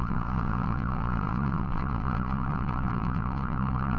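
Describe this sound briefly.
Can-Am Maverick X3 side-by-side's turbocharged three-cylinder engine running hard under race load, a loud, steady mix of engine and drivetrain noise that never lets up.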